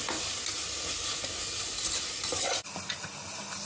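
Tomato frying in an onion and spice masala in an aluminium pressure cooker, sizzling steadily while a slotted metal spoon stirs it, with light scrapes and clicks against the pot. Nearly three seconds in, the sizzle abruptly turns quieter.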